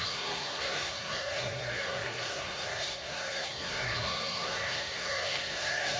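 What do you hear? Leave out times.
Outrage Velocity 50 nitro RC helicopter flying aerobatics: its glow engine and rotor make a steady whine that rises and falls in pitch again and again as it manoeuvres.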